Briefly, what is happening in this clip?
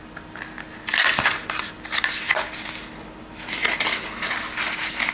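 Stiff white card-stock folder being handled and unfolded: scattered scrapes and rustles of card on card.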